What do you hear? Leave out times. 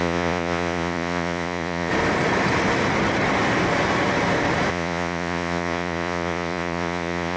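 Steady engine and road noise of a bus, heard from inside the cabin.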